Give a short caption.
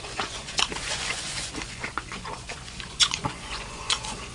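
A man chewing and biting into crisp-fried birria tacos close to the microphone.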